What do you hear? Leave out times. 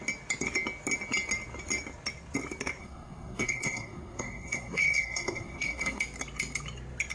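A metal spoon stirring in a glass mug: rapid clinking against the glass with a bright ringing tone, in several spells separated by short pauses.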